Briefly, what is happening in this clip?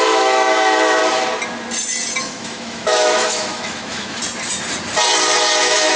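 Norfolk Southern EMD SD40-2 diesel locomotive approaching and passing.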